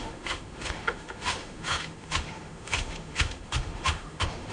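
Chef's knife mincing an onion on a plastic cutting board: quick, even chops at about three a second, with the blade scraping between strokes.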